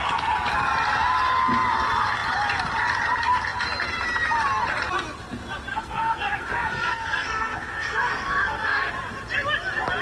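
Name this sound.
voices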